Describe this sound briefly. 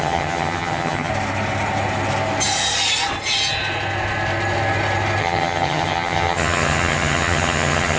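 Sawmill machinery running steadily, with scattered sharp knocks of wood.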